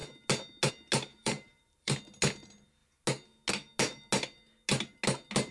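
Small hammer tapping a new front wheel bearing into a motorcycle wheel hub, working evenly around it to drive the bearing in square. There are about three sharp metallic taps a second in short runs with brief pauses, each with a short ring.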